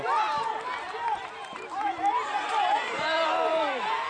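Several spectators' raised voices calling out over one another, with crowd chatter, and no one voice clear.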